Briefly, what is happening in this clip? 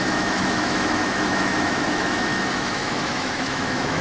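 Peanut frying line machinery running: mesh belt conveyors and a vibrating screen shaking fried peanuts give a steady mechanical noise.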